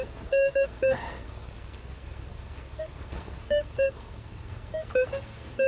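AKA Berkut 5 metal detector giving a dozen or so short, irregular beeps of slightly varying pitch as dug-up soil is passed over its search coil. The beeps signal a metal target in the soil.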